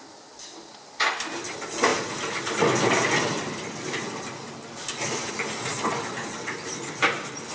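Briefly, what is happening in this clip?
Metal clanking and knocking from the rail gear of a tram-works transfer table as workers handle it.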